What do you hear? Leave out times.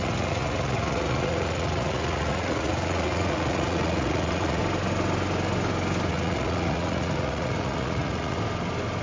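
Golf cart engine running steadily as the cart drives along.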